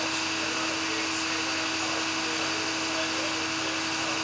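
Steady whirring drone of a running machine, with a constant hum tone and an even hiss that neither rise nor fall.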